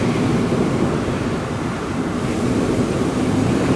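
Steady, fairly quiet seaside ambience: a low wash of wind and surf with a faint low hum underneath.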